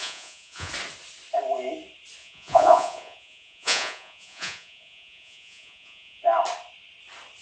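A few short animal calls spaced about a second apart, with sharp clicks between them and a quiet gap past the middle.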